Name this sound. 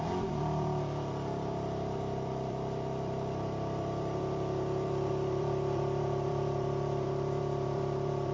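car engine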